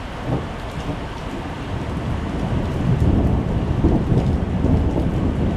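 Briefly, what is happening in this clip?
Heavy rain falling steadily onto wet paving tiles.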